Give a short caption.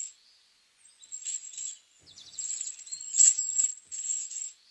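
A small steel chain jingling and clinking as it is handled and hooked onto the front of a toy tractor, in several short bursts.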